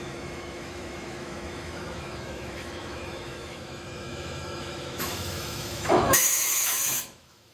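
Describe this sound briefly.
Mori Seiki SV-500 vertical machining center running under power: a steady machine hum with a few steady tones.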